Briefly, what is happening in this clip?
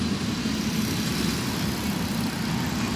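Freight train of covered grain hopper cars rolling past, a steady, continuous noise of wheels on rails, with road traffic passing in front.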